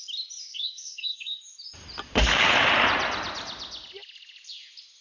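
Birds chirping, then about two and a half seconds in a single loud gunshot whose echo dies away over a second or so. A rapid high bird trill follows near the end.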